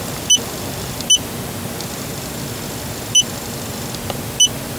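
Key beeps from an iCarSoft i990 handheld diagnostic scan tool as its buttons are pressed to scroll through the menu. There are about five short, high-pitched beeps, irregularly spaced, over faint background hiss.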